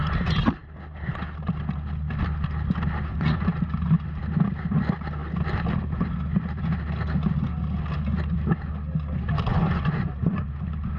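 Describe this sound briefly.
Close-up melee in steel armour heard from a chest-mounted camera: a steady muffled rumble from the camera housing rubbing against armour and clothing, with scuffling and sharp clanks of steel on steel scattered through.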